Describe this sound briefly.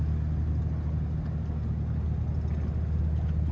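Passenger riverboat's engine running steadily with a low hum.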